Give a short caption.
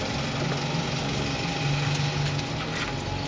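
Diesel engine of a single-deck bus running at low speed as the bus turns and pulls past close by, with a steady high whine above the engine note.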